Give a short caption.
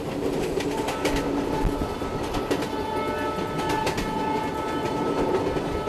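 Passenger train coaches running on the rails, heard from an open coach doorway.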